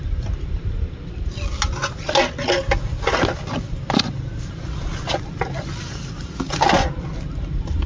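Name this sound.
knocks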